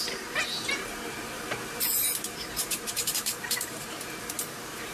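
Metal clicks, clinks and short squeaks as an automatic transmission is worked loose from the engine, with a brief hiss about two seconds in and a quick run of ticks soon after.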